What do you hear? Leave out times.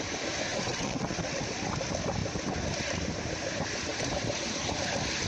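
A 5-inch gauge model Class 37 locomotive running along a miniature railway track, with a steady mechanical running noise and a constant rapid clatter from the wheels and track.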